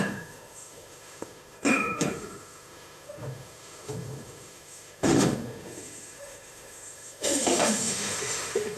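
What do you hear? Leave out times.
Stainless steel pots, bowls and a metal skimmer being handled, giving scattered clinks, knocks and scrapes of metal on metal.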